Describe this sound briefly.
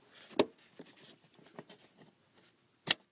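Hand handling a plastic door wiring-harness connector and its rubber boot in a car door jamb: a run of small clicks and rustles.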